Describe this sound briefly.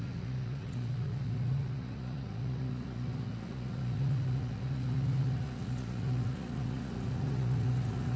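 Grasshopper Model 612 riding mower's engine running under load while mowing, a steady low drone that swells and fades as the mower moves across the lawn.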